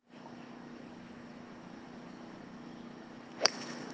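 A steady low hum of outdoor background, then about three and a half seconds in a single sharp crack as a golf club head strikes the ball on a full-swing fairway approach shot.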